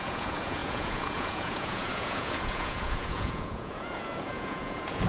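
Steady rush of water and wind, then a person jumping into the swimming hole with a splash near the end, followed by loud whoops that rise and fall in pitch.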